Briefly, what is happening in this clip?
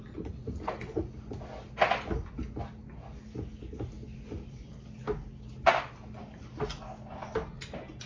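Eating noises from people chewing deep-fried chicken drumsticks and rice by hand: wet chewing and lip smacks as many short clicks, with a few louder sharp smacks or bites spread through.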